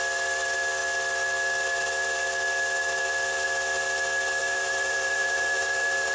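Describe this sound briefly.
Milling machine spindle running while an end mill cuts aluminium, a steady whine of several tones over the hiss of an air-blast mist coolant nozzle.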